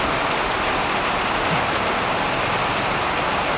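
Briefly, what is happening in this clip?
Steady rain falling.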